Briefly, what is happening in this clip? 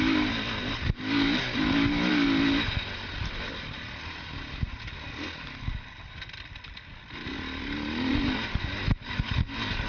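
Enduro dirt bike engine revving up and easing off in repeated surges as it is ridden over a rough dirt trail, with several sharp knocks and clatter along the way.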